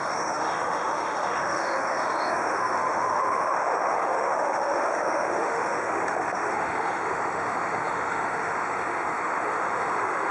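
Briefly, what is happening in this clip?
Distant jet engines running as the aircraft rolls along the runway.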